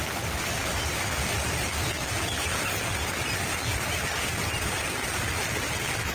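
Rain falling: a steady hiss with fine scattered drop patter.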